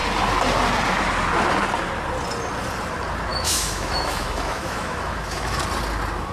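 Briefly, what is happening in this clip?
City bus engine running as the bus pulls past.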